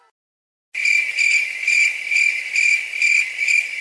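A cricket-like chirping: a high steady trill that swells about two to three times a second, starting suddenly out of dead silence about a second in.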